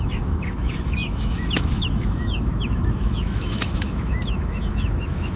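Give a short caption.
Several birds chirping and calling in short sweeping notes.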